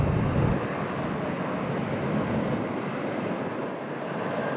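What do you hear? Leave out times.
Jet airliner engines running, a dense steady noise with a low hum under it.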